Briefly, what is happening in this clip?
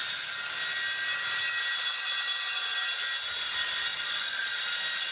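Handheld circular saw running steadily as it cuts across a sheet of plywood.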